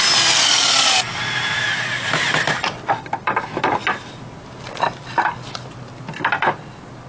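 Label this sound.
cordless drill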